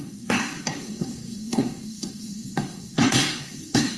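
A kitchen utensil stirring food in a pan: a string of sharp clinks and knocks at uneven intervals, over faint sizzling.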